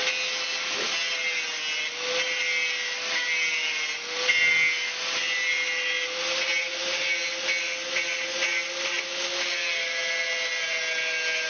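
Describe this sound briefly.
Electric angle grinder running with a steady whine, its disc grinding the edge of a small anvil with a harsh hiss to break a light radius on it.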